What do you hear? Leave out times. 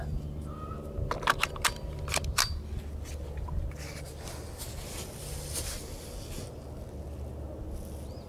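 Kidd 10/22 semi-automatic rifle firing .22 LR Norma Tac-22.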